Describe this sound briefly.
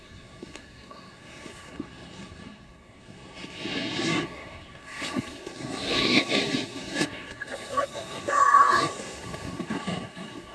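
Snowboard sliding and scraping over packed snow in several long swishes.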